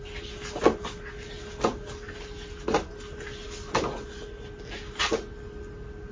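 12x12 paper pads being handled and set down one on another: about six short slaps and rustles of paper, roughly a second apart, stopping about five and a half seconds in.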